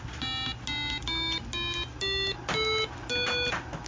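Seven short, buzzy square-wave beeps from an Arduino's tone() output through a small Snap Circuits speaker, stepping up the scale one note at a time from C to B as the breadboard push-buttons are pressed in turn, with a faint click at the start of each note. The top C begins right at the end.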